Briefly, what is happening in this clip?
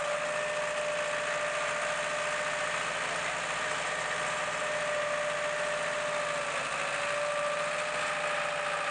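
Farm tractor engine running steadily while driving a three-point-hitch post-hole auger, with a steady whine over the engine noise.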